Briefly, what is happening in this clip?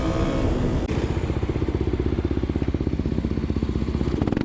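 Kawasaki KLX300's single-cylinder four-stroke engine running under way, its pitch climbing and falling repeatedly as the bike is revved and shifted.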